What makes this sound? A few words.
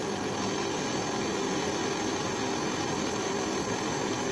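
gas torch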